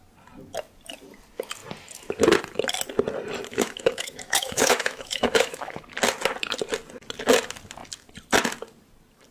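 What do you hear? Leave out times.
Close-miked crunching and chewing of apricot tanghulu: the hard sugar-candy shell cracks and shatters between the teeth. It comes in three long spells of dense crunching, with short quieter lulls between them.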